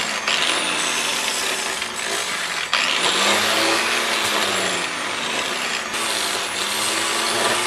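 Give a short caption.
Angle grinder with a flap disc running against the steel of a leaf-spring machete blade.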